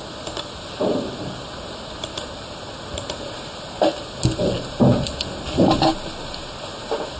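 Computer mouse clicks, several in quick pairs, among louder thumps and rustling of handling close to the microphone, the loudest about four and a half and five and a half seconds in.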